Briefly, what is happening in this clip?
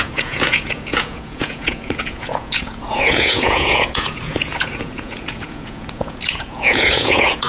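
Close-miked wet chewing and mouth clicks from eating rice in beef short rib soup.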